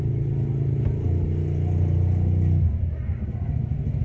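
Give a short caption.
An engine running steadily.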